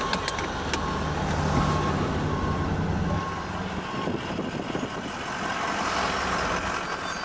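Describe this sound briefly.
Car engine and road noise heard from inside the moving vehicle.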